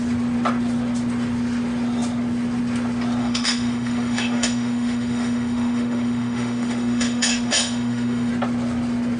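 Knife knocking on a cutting board in irregular, sharp taps as a red bell pepper is sliced into strips, the loudest few coming in two short clusters, over a steady low hum.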